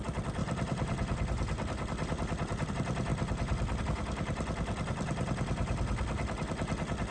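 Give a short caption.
Brother multi-needle embroidery machine stitching at speed, a fast, steady needle clatter as it sews the fill of a rose design.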